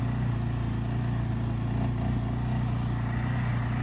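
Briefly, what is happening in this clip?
CFMOTO CFORCE 600 ATV's single-cylinder, liquid-cooled engine running steadily while the quad drives along a dirt track.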